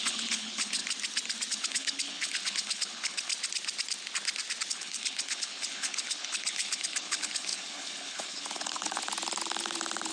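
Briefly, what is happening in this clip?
Straight tracker knife blade shaving sycamore wood.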